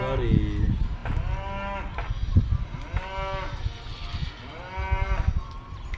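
A farm animal calling four times, short calls that rise and fall in pitch, about two seconds apart.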